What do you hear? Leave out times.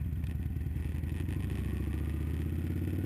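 2012 Victory Vegas 8-Ball's V-twin engine idling steadily at a stop sign.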